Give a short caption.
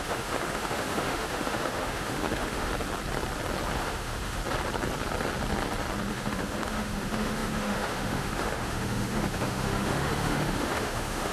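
Heavy rain pouring steadily, a dense even hiss.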